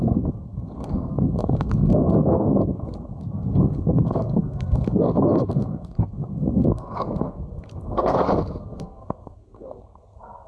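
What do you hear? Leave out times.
Skis sliding and turning through deep powder snow, a rough rushing noise that swells and fades with each turn, mixed with wind buffeting the camera microphone.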